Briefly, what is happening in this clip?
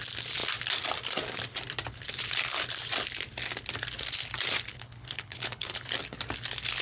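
Trading-card pack wrappers being torn open and crinkled, with cards pulled out and handled, in repeated crackling bursts.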